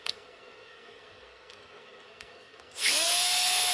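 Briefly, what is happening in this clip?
Power drill driving a screw into a plastic battery-pack casing.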